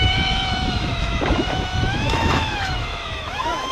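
Electric deep-drop fishing reel whining as it winds line up from the bottom, its pitch sagging and recovering twice as the hooked fish pulls against it. Wind and boat rumble sit underneath.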